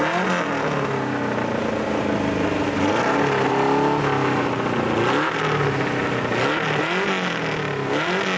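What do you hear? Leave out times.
Race car engines.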